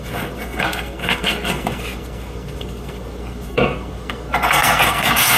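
Metal kitchen utensils clinking and clattering as they are handled: a few light clicks, a sharp knock about three and a half seconds in, then a quick run of clatter lasting about a second and a half.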